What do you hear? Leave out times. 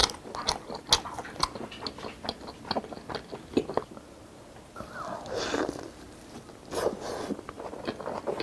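Close-miked biting and chewing of cheese-topped pizza: the crust crunches and the mouth makes many sharp wet clicks and crackles.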